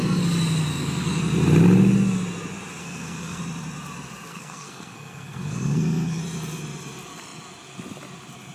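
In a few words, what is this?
buggy engine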